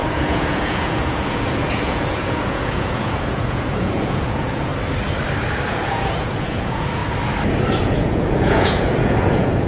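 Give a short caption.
Car body-shop assembly line running: a steady rumble and hiss of industrial robots, conveyors and plant machinery, with a faint high whine.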